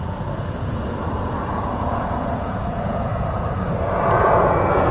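Jet engine noise of a Boeing 737 climbing out after takeoff, a deep rumble that grows steadily louder, with a jump in level about four seconds in.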